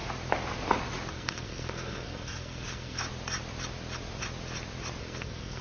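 Steel pivot bolt and nut of a fullering jig being fitted by hand. A couple of light metal clicks come first, then a run of faint, regular ticks, about three a second, as the nut is threaded on.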